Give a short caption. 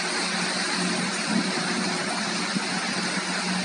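Aquatic weed harvester under way on its paddle wheels: a steady engine hum under a constant rush of churning water.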